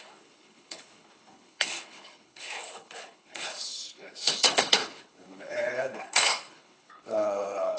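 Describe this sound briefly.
A utensil tapping and scraping against a skillet as a cream sauce is stirred.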